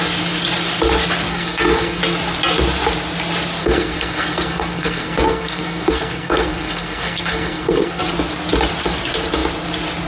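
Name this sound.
frying pan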